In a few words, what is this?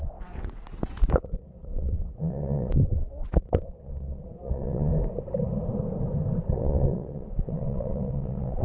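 water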